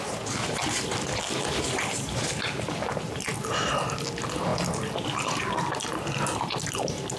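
Close-miked eating sounds: two people chewing with wet mouth smacks and many irregular little clicks, while tearing bread and picking food from bowls by hand.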